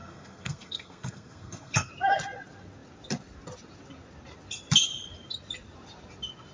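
Basketball game on an outdoor court: a basketball bouncing in sharp single thuds spaced a second or so apart, with short squeaks from the players' sneakers and brief calls from the players. The loudest bang, a sharp hit with a squeak after it, comes about four and a half seconds in.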